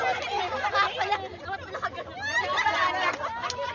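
Overlapping chatter of a group of people talking over one another, with no single voice clear enough to make out.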